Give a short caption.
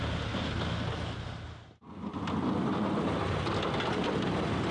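Volvo L70F wheel loader with a front-mounted Øveraasen snowblower running steadily while blowing snow into a truck: a steady low hum under a rushing noise.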